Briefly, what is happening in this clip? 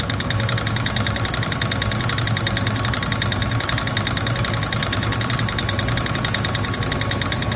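Ashford Elizabeth II spinning wheel running steadily under treadling while plying, the turning wheel, flyer and bobbin giving a continuous even whir with a low hum.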